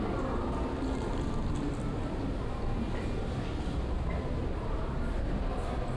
yokohama, city air terminal
At the city air terminal. Entering the building from the bus station side. Some classical kind of background muzak in the basement shop area.
international city scapes - topographic field recordings and social ambiences